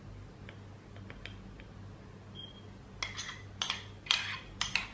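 Metal spoon clinking against a drinking glass while whipped coffee foam is spooned on top: a few faint ticks, then about six sharp clinks in the last two seconds.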